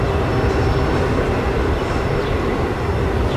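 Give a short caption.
Intermodal freight train rolling past at a distance: a steady rumble of wheels on the rails with faint thin squeals, slowly fading.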